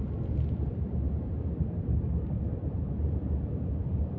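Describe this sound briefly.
A steady, dense low rumble, with a faint hiss above it.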